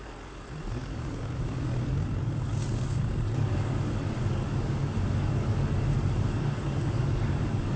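Engine and tyre noise of a car driving, heard from inside its cabin: steady and low, getting louder about half a second in as the car speeds up. There is a brief hiss about two and a half seconds in.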